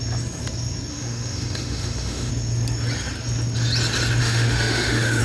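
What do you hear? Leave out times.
Crickets chirping steadily in the night air over a low steady hum.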